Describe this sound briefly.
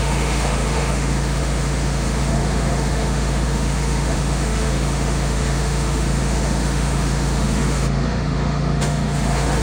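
Gas-engine pressure washer running steadily under load, with the hiss of the high-pressure water spray striking vinyl siding.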